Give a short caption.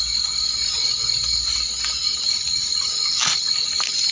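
Night insects trilling, a steady high-pitched chorus with a fine pulsing. A few sharp clicks and knocks come through it as sticks and debris are moved by hand.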